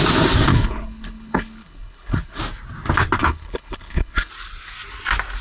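Handling noises while getting out tape: a loud plastic rustle for about a second, then several sharp clicks and knocks, a softer rustle and one more knock.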